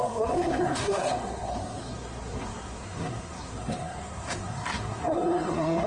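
Indistinct talking at the start and again near the end, with a quieter stretch of outdoor background noise between and a brief burst of noise about a second in.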